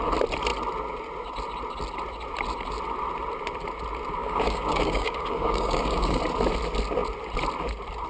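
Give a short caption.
Mountain bike riding down a dirt forest trail: a steady rush of wind and tyre noise on the bike-mounted camera, with a couple of sharp knocks from bumps in the trail.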